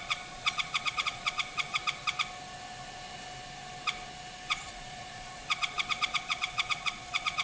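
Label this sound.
metal clinking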